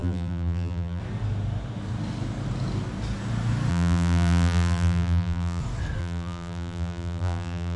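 Street traffic outside the shop: a steady engine rumble that swells about three seconds in, as if a vehicle passes, then settles back.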